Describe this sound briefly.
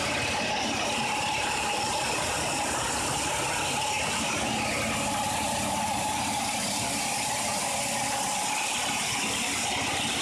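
Small engine running steadily at high speed, spinning a raised wheel with nothing in contact with the ground.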